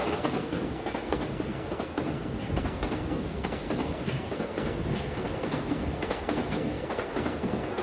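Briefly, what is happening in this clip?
JR Freight EF66 electric locomotive passing through, hauling a long container freight train.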